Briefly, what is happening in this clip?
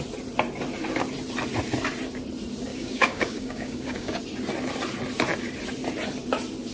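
A cardboard product box being handled, with scattered light taps, clicks and rubs over a steady low background hum.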